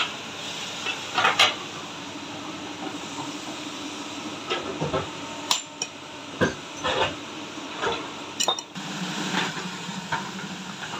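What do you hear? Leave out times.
Sledgehammer blows striking stone as boulders are split by hand.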